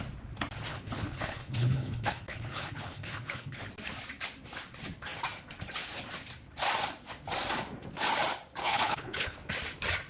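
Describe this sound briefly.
Steel trowel and float scraping, slapping and tapping through wet concrete mortar as it is spread and packed into a countertop form: a quick run of knocks and scrapes.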